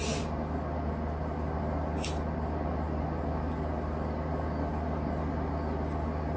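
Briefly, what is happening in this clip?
Steady low hum of a small room.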